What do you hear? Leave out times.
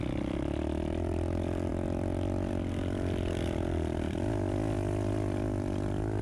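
Pit bike engine heard close up from the bike, working hard up a dirt hill climb.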